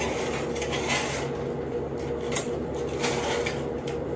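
Small hard objects clattering and knocking as they are handled, a string of short clicks and clinks over a steady low hum.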